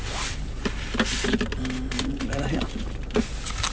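Short clicks and handling knocks as a car's centre armrest storage lid is opened, over a steady low hum in the car cabin.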